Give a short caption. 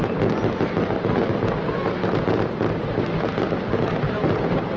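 Aerial fireworks display: a dense, continuous barrage of shell bursts with many overlapping pops and crackles and no break.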